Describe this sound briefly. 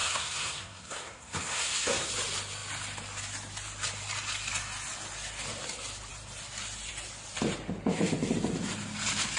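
Sheet of paper rustling and crumpling as it is handled and gathered up, with a few light knocks along the way.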